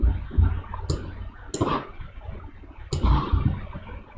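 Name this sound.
computer mouse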